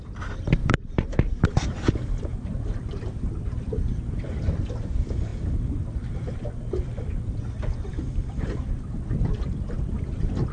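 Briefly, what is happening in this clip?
Wind buffeting the microphone over water lapping against a small boat's hull.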